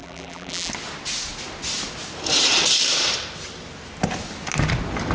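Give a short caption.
Rubbing and brushing of a lace curtain being pushed aside.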